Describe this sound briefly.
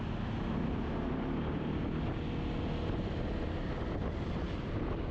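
Road traffic under steady wind rumble on the microphone while travelling along a road, with vehicle engines rising and falling in pitch as they pass.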